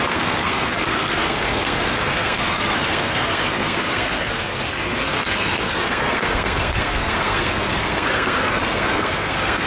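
Steady rain falling through woodland leaves, with a few faint bird chirps. The sound fades out near the end.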